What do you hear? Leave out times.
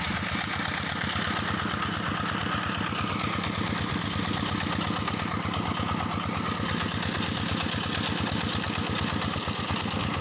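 Single-cylinder diesel engine of a two-wheel tractor running steadily with a rapid, even chug, working under load as it hauls a cart of rice sacks through a shallow stream.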